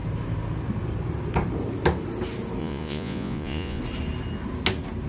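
A few sharp clicks and knocks, four in all, over a steady low hum, with a faint high tone lasting about a second near the middle.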